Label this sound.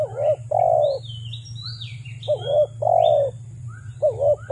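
dove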